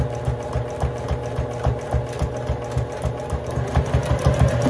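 Home sewing machine stitching free-motion quilting through a quilt, the needle making a fast, even run of strokes. It speeds up and gets louder near the end.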